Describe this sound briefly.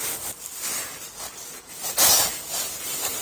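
Hands rustling as they pull black cord tight around peeled wooden poles while tying lashings.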